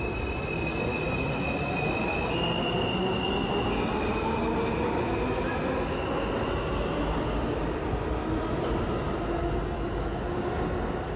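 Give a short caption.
R160 subway train pulling out of the station and accelerating. Its motor whine rises in pitch, and high steady wheel squeals sound as it takes the curve.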